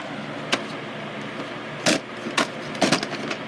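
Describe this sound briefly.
VHS tape cases being handled.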